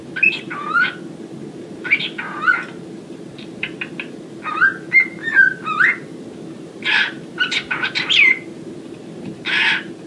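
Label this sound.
cockatiel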